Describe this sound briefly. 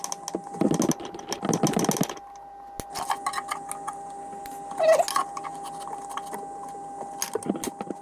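Thin metal blades, a knife and a saw blade, scraping and clicking against a ukulele's wooden bridge and top as the glued bridge is prised loose.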